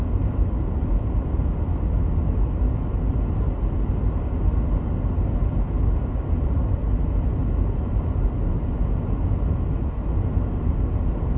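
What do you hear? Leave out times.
Steady low rumble of a car being driven: road and engine noise with no breaks or changes.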